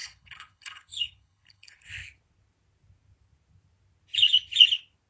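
Budgerigar chattering in short high chirps, then after a pause giving two loud, sharp chirps about four and a half seconds in.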